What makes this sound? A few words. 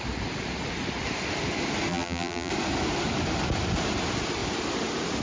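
ocean waves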